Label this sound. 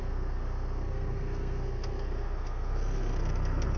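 truck engine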